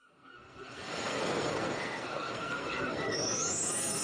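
Beach ambience of surf washing on the shore, fading in from silence, with many short bird chirps over it. Near the end a high, rising shimmer begins.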